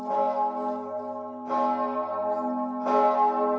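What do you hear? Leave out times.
The 4,820 kg A-flat (as°) great bell of the abbey church of St. Mauritius in Niederalteich, cast by Perner in 2003, is swinging and ringing alone.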